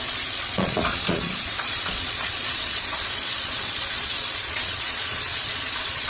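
Chops frying in hot fat in a stainless steel pan, a steady sizzle. A few short knocks of cookware come about half a second in.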